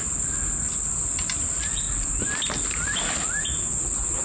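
Insects droning in one steady high-pitched note, with a few short rising bird chirps in the middle and a couple of faint clicks.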